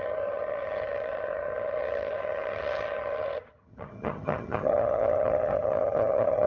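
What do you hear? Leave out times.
Steam locomotive chime whistle, offered as the possible original whistle of Grand Trunk Western #4070. It sounds a series of long blasts with two short toots between them.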